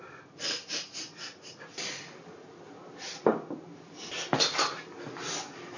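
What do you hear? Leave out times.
Beer poured from a can into a mug in short glugging, fizzing spurts, the mug filling mostly with foam.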